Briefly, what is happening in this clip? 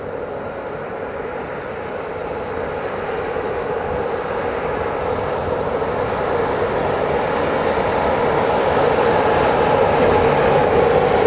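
Freight train rolling past on the rails behind a 060-EA electric locomotive.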